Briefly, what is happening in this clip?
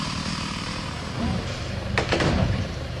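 Tractor engine running steadily, with a few sharp knocks.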